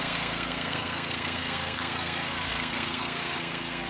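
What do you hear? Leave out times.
An engine running close by at a steady, even speed.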